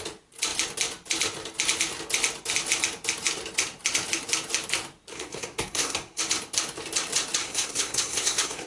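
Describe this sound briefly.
1959 Remington Quiet-Riter Eleven portable typewriter being typed on steadily.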